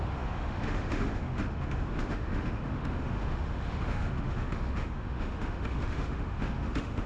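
Noise of a bicycle ride: a steady low rumble of wind and road, with frequent small clicks and creaks from the bicycle.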